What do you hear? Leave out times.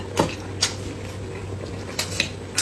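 Close-miked eating of soft braised meat: wet chewing and mouth sounds, with chopsticks clicking against the plates. The short clicks come in a steady scatter, busiest in two stretches in the first and middle parts.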